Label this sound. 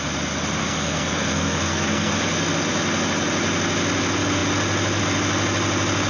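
car engine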